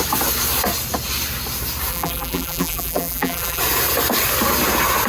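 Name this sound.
water spray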